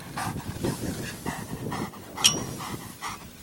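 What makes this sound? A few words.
dog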